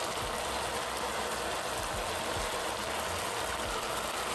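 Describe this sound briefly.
Vegetable and bean ragout sizzling and bubbling in a hot frying pan as its wine, soy and balsamic liquid cooks down: a steady hiss. A few soft taps and rattles come from a plastic tub of barbecue spice being shaken over the pan.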